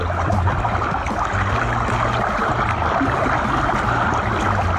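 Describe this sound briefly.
Pool water swishing and splashing steadily as a rubber clog is pushed by hand along the surface.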